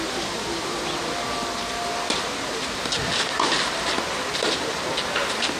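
Tennis ball on a clay court, struck by rackets and bouncing: three sharp pops about a second apart in the second half, over faint outdoor background.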